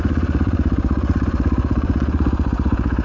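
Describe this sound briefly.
KTM 500 EXC single-cylinder four-stroke engine with an FMF exhaust, no dB killer, running at low revs with a steady rapid beat as the bike rolls slowly.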